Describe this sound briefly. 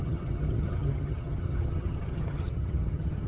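Toyota Land Cruiser driving over a rough dirt track, heard from inside the cabin: a steady low engine and road rumble, with a couple of faint clicks.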